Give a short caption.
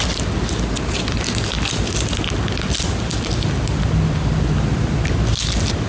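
Plastic piping bag crinkling and crackling as it is squeezed and handled, in a scatter of short sharp rustles.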